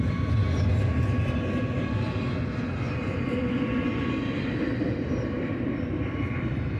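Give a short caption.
Double-stack intermodal well cars rolling past with a steady rumble of wheels on rail, scattered clicks and light squeals.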